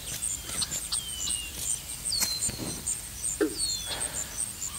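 Woodland ambience: a bird giving a few short whistles that fall in pitch, over a steady, evenly repeating high insect chirping.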